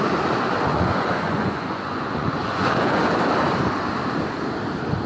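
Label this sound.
ocean waves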